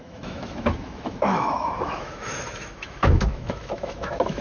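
A car's driver door opening and a person climbing into the seat, then the door shut with a thud about three seconds in.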